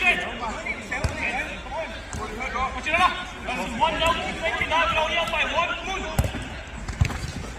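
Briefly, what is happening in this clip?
Players' voices calling across the pitch, with several dull thuds of a football being kicked.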